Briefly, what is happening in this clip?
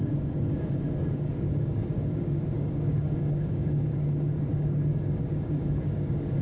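Cabin noise inside a Boeing 777-300ER on approach to land: the steady drone of its GE90 jet engines and rushing airflow, with a strong low hum and a few faint steady higher tones.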